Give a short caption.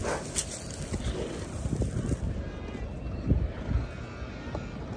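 A horse close by, moving about with a few irregular hoof thuds.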